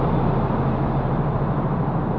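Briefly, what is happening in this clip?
Diesel-hauled rail-grinder train, double-headed by a Class 50 and a Class 56 locomotive, running away into the distance: a steady drone of engines and wheels that slowly fades.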